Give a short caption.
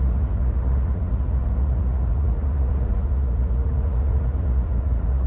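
MAN TGX 18.460 truck heard from inside the cab while driving: a steady, heavy low rumble from its inline-six diesel engine and the road, with a faint hum that swells and fades.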